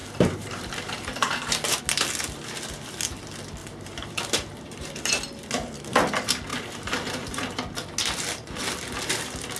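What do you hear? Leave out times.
Clear plastic zip-top bags crinkling and rustling as they are opened and handled, with scattered sharp crackles and clicks.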